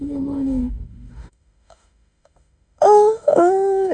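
A girl's voice making drawn-out, wordless wailing sounds: a short moan in the first second, then, after a cut to silence, a loud held wail in the last second.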